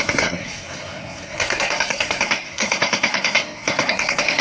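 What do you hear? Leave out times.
Hydraulic breaker on a Komatsu PC70-8 excavator hammering into concrete rubble.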